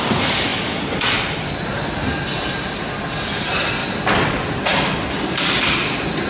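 A galvanizing plant's crane moves a rack of steel pipes over the zinc kettle. Steady shop noise with a faint high whine is broken by a handful of short, sharp clanks and hisses, most of them bunched in the second half.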